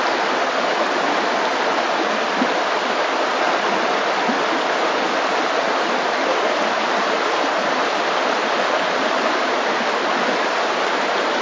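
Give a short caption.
River rapids rushing steadily, a continuous even roar of white water.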